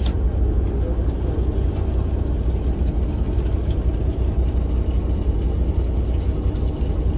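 Fishing boat's engine running with a steady low drone.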